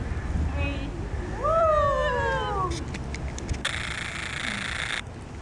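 A toddler's drawn-out high call that rises and then slides down in pitch over about a second. A little later comes a steady hiss lasting just over a second, which starts and stops abruptly.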